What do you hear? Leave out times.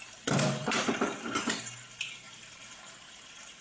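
Kitchen tap running into a sink as dishes are washed by hand.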